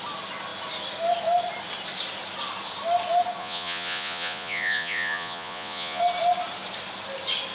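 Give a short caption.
Eurasian hoopoe calling.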